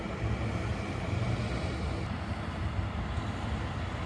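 Steady low rumble of buses and road traffic.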